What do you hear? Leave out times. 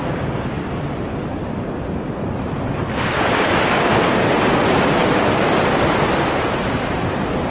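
Ocean surf breaking on a sandy beach.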